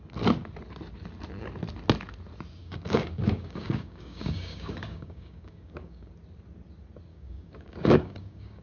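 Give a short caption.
Cardboard box being cut and pried open by hand with scissors: crinkling and tearing of tape and cardboard, with many scattered sharp clicks and knocks.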